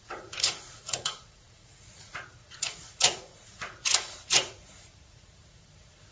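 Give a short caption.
Shop press pushing an oil seal into a motorcycle's aluminium points cover.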